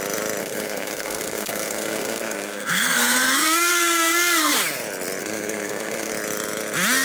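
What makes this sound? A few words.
chainsaw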